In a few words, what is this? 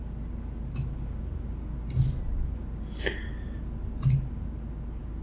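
computer mouse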